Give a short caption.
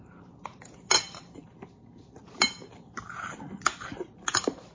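Eating at the table.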